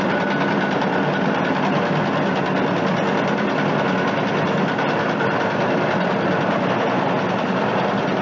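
Steady street noise with an engine running, from a street-procession film clip played back over loudspeakers in a room.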